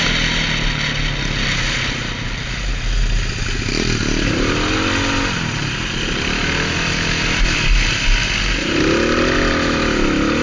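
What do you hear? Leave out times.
Enduro motorcycle engine revving up and down again and again as it is ridden off-road.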